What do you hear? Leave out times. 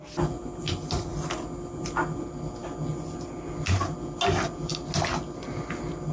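Sharp clicks and taps of a wire mesh strainer and wooden chopsticks knocking against a pot while cooked noodles are lifted out of the water.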